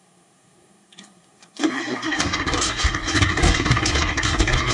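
Caterpillar 931 track loader's diesel engine cranked on the starter and trying to catch, coming in suddenly just under one and a half seconds in with a fast, even pulsing. A few faint clicks come just before it.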